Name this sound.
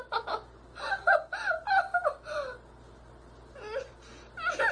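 laughter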